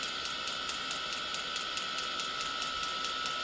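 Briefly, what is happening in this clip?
Chinese diesel air heater starting up on a freshly replaced pulse fuel pump.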